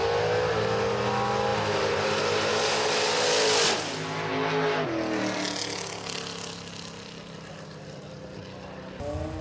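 Two gasser drag cars launching at full throttle, their engines climbing in pitch for about four seconds. Then they pass with a sudden drop in pitch and fade down the track. Near the end another gasser's engine revs up and down briefly.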